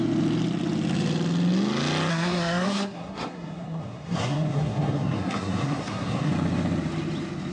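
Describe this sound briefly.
Off-road buggy's engine running hard and revving as it charges up a steep dirt hill.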